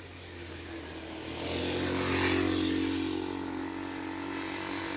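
A motor vehicle's engine running close by in street traffic; it swells to its loudest about halfway through and then holds steady.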